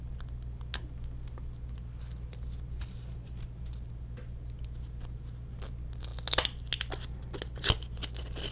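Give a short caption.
Plastic packaging of a Trolli Planet Gummi being unwrapped: scattered crinkling clicks.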